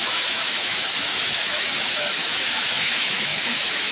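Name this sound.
waterfall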